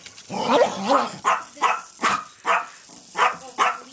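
Dog barking repeatedly at a Hexbug toy, short sharp barks about two a second.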